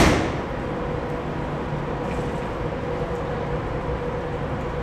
A departing and leaving train at the train station
Schwäbisch Gmünd, Germany, May 2014